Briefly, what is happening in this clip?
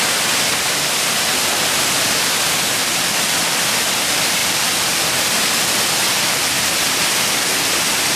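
Waterfall pouring over rock ledges: a loud, steady rush of falling water.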